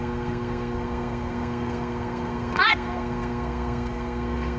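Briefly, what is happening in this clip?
Steady electrical mains hum from the court's floodlights, holding a constant pitch throughout. A few brief sharp sounds cut through it.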